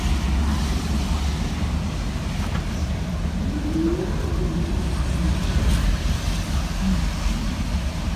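Strong wind from an approaching typhoon blowing past a screened window, a steady whooshing with a deep rumble underneath, and a whistle that rises and falls about four seconds in.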